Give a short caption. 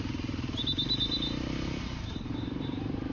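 Motorcycle engine running steadily at low speed, heard from the rider's seat.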